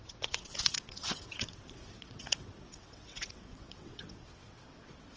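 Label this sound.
elk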